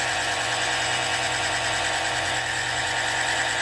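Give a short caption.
The built-in electric air compressor of an UltimateSpeed UPK 10 C1 power bank runs with a steady, even hum, pumping up a soft football.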